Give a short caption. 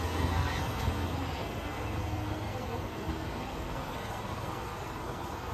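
Chizu Express HOT7000-series diesel railcar train rolling slowly to a stop at a platform.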